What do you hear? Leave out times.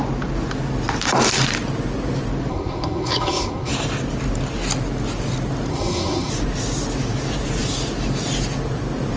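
Cardboard smartphone box being handled and opened by hand: irregular scrapes, taps and rustles of card and paper.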